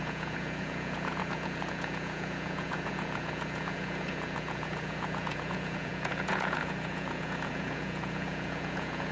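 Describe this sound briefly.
Steady hum of an idling engine, even and unchanging.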